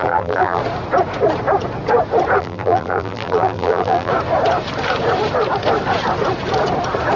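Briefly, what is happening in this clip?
Dogs barking and yapping in many short, irregular barks.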